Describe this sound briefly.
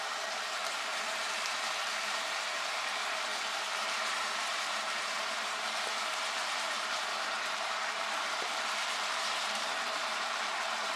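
Meat frying in an electric skillet: a steady sizzle.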